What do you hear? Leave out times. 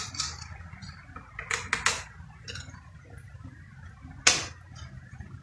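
Small clicks and metallic clinks of hands working loose the phase-cable connections on an electric motor's terminal block.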